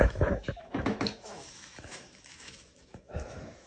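Small chihuahua-type dog vocalizing in a few short, loud bursts in the first second and a half, with one more about three and a half seconds in: begging for food.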